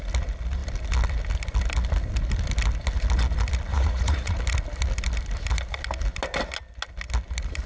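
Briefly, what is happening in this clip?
Bicycle in motion heard from a camera riding with it: a steady low wind rumble on the microphone, broken by frequent sharp clicks and rattles from the bike.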